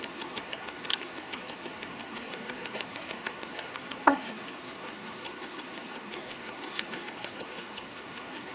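A small dog scratching its neck with a hind paw, its collar and tag rattling in quick, fairly even ticks, with one louder knock about four and a half seconds in. A faint steady hum runs underneath.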